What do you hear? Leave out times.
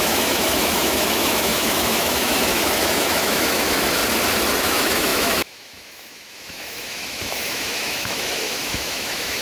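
Mountain stream water rushing steadily over rocks and small cascades.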